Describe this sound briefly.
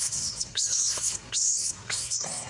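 Infant macaque screaming.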